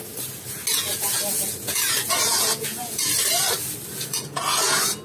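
Metal spatula stirring and scraping in an aluminium wok of hot oil, in a series of separate strokes, with the oil sizzling.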